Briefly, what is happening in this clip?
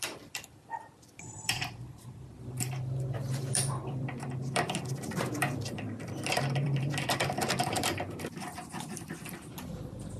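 Small screws being driven with a screwdriver into a restored bench vise's end cap and jaw plate: scattered light metal clicks and scrapes as the screwdriver tip and screws turn and the parts are handled, with a low hum at times.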